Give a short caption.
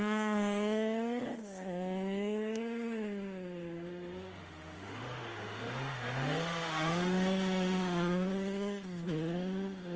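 Rally car engines revving hard on a snowy stage, the pitch climbing and dropping sharply again and again with gear changes and lifts. Several passes are cut together.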